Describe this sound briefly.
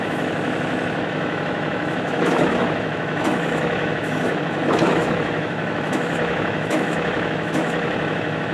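John Deere compact tractor's diesel engine running steadily while the backhoe's hydraulic levers are worked, with several short swells of louder sound as the backhoe moves.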